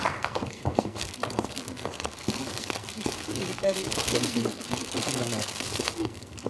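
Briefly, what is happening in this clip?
Indistinct voices close by, with the crinkling and rustling of bouquet wrapping as flowers are handed over.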